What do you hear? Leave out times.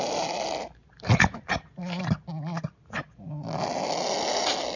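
Poodle snorting and snuffling right at the microphone.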